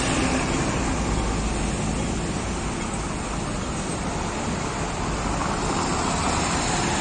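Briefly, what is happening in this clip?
Volvo B8L double-decker bus's six-cylinder diesel engine running with a steady low drone as the bus pulls out.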